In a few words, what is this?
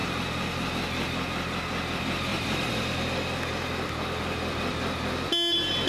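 motorcycle engine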